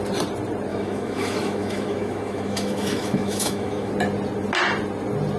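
A steel boning knife clicking lightly against rib bones as it cuts along a breast of ribs, then one louder clack about four and a half seconds in as the knife is set down on the wooden chopping block, over a steady hum.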